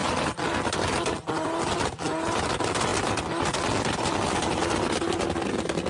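A first-generation Mazda RX-7 doing a burnout: the engine is held at high revs while the rear tyres spin and squeal, and the engine note dips briefly a few times.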